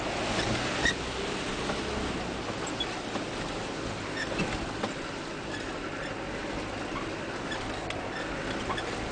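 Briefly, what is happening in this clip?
Land Rover Discovery's turbodiesel engine running under load, heard inside the cab while driving over a rough, rutted track.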